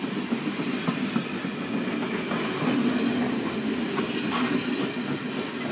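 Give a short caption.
Freight cars of a passing train rolling by close at speed: a steady rush of steel wheels on rail with an even clickety-clack over the rail joints.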